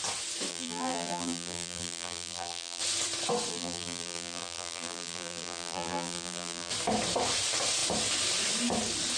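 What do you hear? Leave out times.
Mushrooms sizzling in olive oil in a nonstick frying pan, stirred with a wooden spatula that scrapes and taps against the pan.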